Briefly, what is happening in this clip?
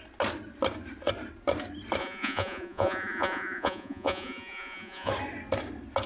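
Wooden pestle pounding green chillies and coriander in a heavy stone mortar, grinding them into a chutney paste.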